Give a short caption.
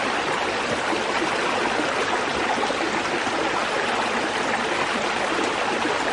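Shallow rocky forest stream flowing steadily, a constant watery rush.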